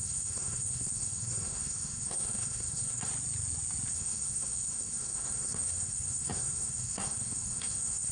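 A steady, high-pitched insect chorus, with about half a dozen sharp clicks or knocks scattered through it.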